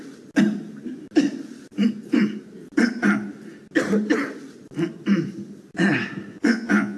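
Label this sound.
cough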